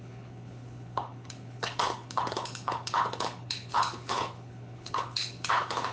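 Kitchen knife scraping crushed garlic off a metal garlic press into a plastic bowl: a quick run of short scrapes and clicks, several a second, starting about a second in.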